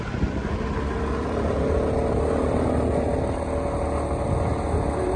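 Motorbike engine running steadily as it rides along a road, with a faint engine whine that swells about one and a half seconds in.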